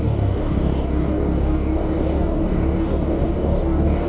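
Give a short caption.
Bajaj Pulsar NS160's single-cylinder engine running steadily under way, with wind noise. The bike is nearly out of its one litre of test fuel, and the rider says the engine is starting to choke.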